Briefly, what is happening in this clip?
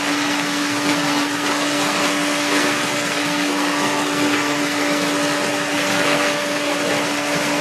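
Billy Goat Hurricane X3000 walk-behind leaf blower running steadily, its Vanguard V-Twin engine holding an even speed with a constant hum over the rush of air from its fan.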